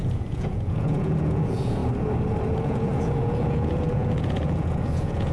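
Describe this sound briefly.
Nissan Diesel Space Runner RM route bus's 6.9-litre FE6F diesel engine running under way, heard from inside the passenger cabin as a steady deep rumble.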